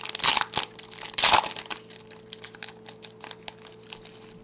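Foil trading-card pack wrapper crinkling and being torn open: two loud crackles in the first two seconds, then lighter crackling and small clicks.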